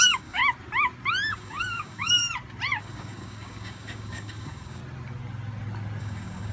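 Newborn corgi puppy crying: a run of about eight short high-pitched squeals, each rising and falling in pitch, stopping about two and a half seconds in.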